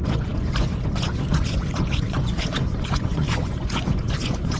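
Water slapping and splashing irregularly against the hull of a small outrigger fishing boat, over a steady low rumble.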